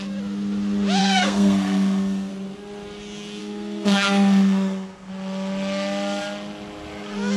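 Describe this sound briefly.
OMPHOBBY M2 Explore RC helicopter spooling up.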